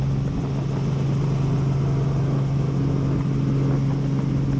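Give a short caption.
Helicopter in flight, its engine and rotors running steadily with a constant low hum.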